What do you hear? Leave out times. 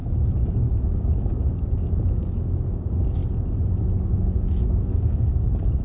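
Inside a car driving over a gravel track: steady low road rumble with scattered clicks and ticks.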